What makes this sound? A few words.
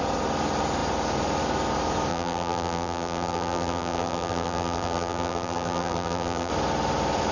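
machinery hum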